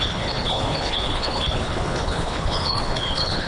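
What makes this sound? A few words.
songbird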